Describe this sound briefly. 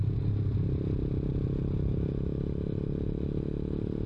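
Zongshen ZS190 single-cylinder four-stroke mini-motorcycle engine running steadily under way.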